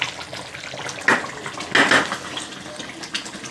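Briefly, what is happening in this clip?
Spatula stirring wet chicken curry gravy in a metal kadhai.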